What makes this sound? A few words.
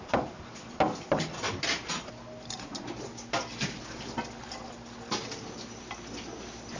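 knife chopping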